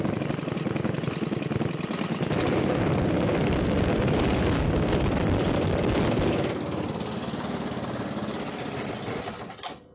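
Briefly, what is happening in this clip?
3 hp Briggs and Stratton single-cylinder engine running steadily with an even putt-putting firing beat.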